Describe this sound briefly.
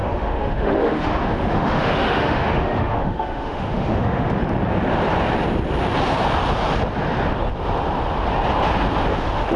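Rushing wind from a paraglider's flight buffeting an action camera's microphone, surging and easing in gusts, with a few brief knocks.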